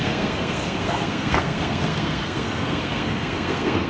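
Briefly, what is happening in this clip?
An R160B subway car running at speed, heard from inside: a steady rumble of wheels on the rails.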